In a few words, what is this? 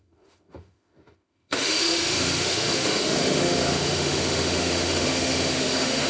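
cordless drill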